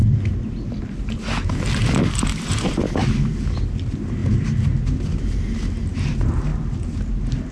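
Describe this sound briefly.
Steps crunching in fresh snow, irregular.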